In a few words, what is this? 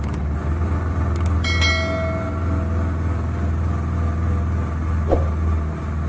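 outboard motor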